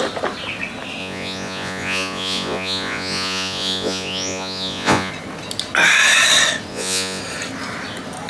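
A man drinking water from a glass, with small gulps, then the glass set down with a sharp clink about five seconds in. A loud breathy exhale follows about a second later, and there is another light tap near the end.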